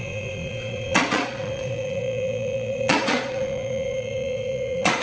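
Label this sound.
car lift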